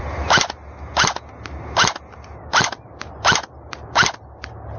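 Airsoft RPK replica firing single shots: seven sharp cracks, about one every three-quarters of a second.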